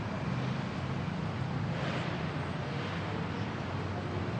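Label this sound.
road traffic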